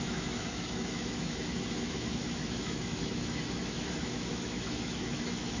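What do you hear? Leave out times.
Steady hum of running aquarium equipment with a constant wash of moving water, as from the tank's pumps and filtration.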